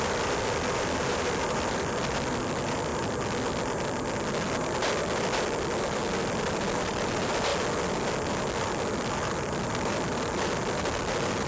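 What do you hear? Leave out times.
Loud, steady wind buffeting on the microphone of a camera riding on a road bicycle at speed, mixed with tyre and road rumble.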